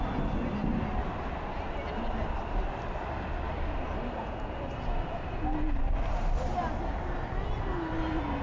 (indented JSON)
{
  "title": "Cl., Bogotá, Colombia - Manifestación social Contra Enrique Peñalosa",
  "date": "2019-09-27 14:28:00",
  "description": "En Bogotá la ciudad se moviliza en contra del gobierno de Enrique Peñalosa, la situación de crisis de las universidades públicas, la deficiencia del sistema de transporte.\nZoom H6, Mic XY - 120 Grados",
  "latitude": "4.62",
  "longitude": "-74.07",
  "altitude": "2602",
  "timezone": "America/Bogota"
}